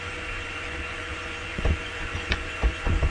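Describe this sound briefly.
Steady electrical hum with several fixed tones, broken by a scattering of short, soft, low thumps.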